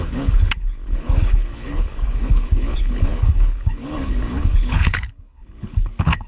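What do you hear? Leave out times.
Enduro dirt bike engine being ridden hard on a trail, its revs rising and falling constantly with the throttle, with frequent knocks and clatter from the bike.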